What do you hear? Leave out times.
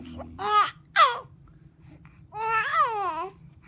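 Baby cooing: a string of about six drawn-out vowel sounds, each arching up and down in pitch.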